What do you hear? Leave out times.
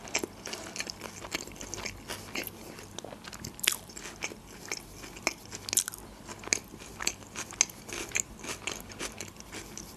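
Close-miked biting and chewing of a çiğ köfte wrapped in an iceberg lettuce leaf, the lettuce crunching.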